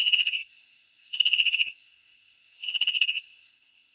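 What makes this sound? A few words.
animal call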